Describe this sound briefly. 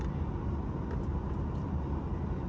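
Cabin noise inside a Boeing 737-900ER taxiing: a steady low rumble from its CFM56-7B engines at taxi power and the rolling airframe, with a faint steady whine and a few light clicks.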